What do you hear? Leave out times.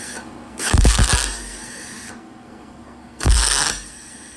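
Wire-feed welder striking short tack welds on a broken bolt stub.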